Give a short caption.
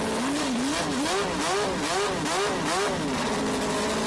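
Racing engine revved in quick throttle blips.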